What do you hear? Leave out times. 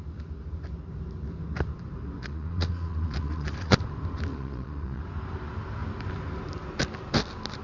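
A low steady rumble with a few sharp clicks.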